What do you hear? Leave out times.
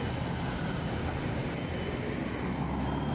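A motor vehicle's engine running close by, a loud, steady low rumble with a faint thin whine above it.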